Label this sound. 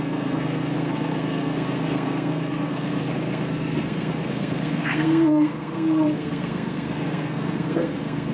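chickens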